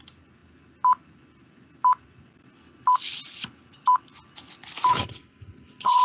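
Countdown-intro beeps: a short high beep once a second, six times, then one longer beep at the same pitch about six seconds in. Rushing swish sounds come in under the later beeps, loudest with the final long beep.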